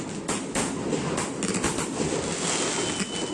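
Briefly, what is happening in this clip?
Fireworks firing and bursting in a continuous barrage of rapid bangs and crackling over a rumble.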